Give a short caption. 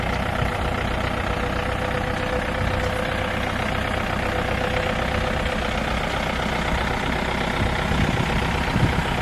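Open jeep's engine running steadily at low speed, a continuous low rumble.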